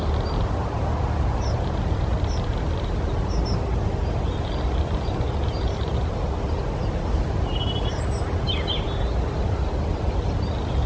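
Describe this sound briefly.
Outdoor countryside ambience.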